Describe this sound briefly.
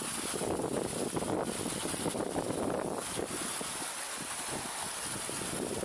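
Wind buffeting the microphone in uneven gusts, over a steady high hiss.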